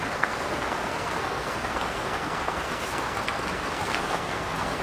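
Steady rain falling on a cotton-blend (TC) canvas tent, heard from inside as an even hiss with faint scattered drop ticks.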